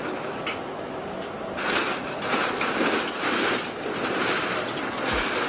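Excavator bucket crushing a corrugated-metal and wood shack: sheet metal crumpling, scraping and clattering, a continuous jumble of bangs that grows louder about one and a half seconds in.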